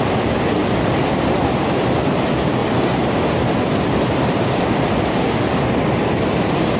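Steady rushing of creek water cascading over rocks in a small waterfall.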